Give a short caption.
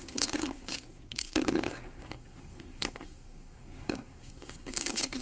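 Plastic six-sided dice being handled and rolled onto a paperback book cover.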